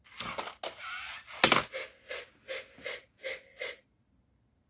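Toy robot stunt dog moving on a tile floor: a few plastic clicks and a sharp knock about one and a half seconds in as it tumbles into a new pose, then six short buzzing pulses, about two and a half a second.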